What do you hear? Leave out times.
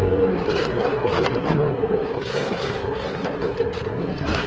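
Clear plastic protective wrap being handled and pulled off the front of a new motorcycle, crinkling and crackling irregularly.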